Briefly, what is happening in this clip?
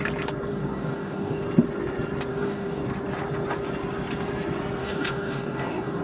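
Scattered clicks and scrapes of a knife blade being worked through cured windshield urethane, over a steady hum.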